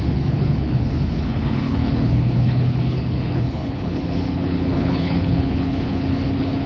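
Cabin sound of an Alexander Dennis Enviro200 MMC single-deck bus under way: its diesel engine and road noise running steadily, the engine note changing to a higher pitch about three and a half seconds in.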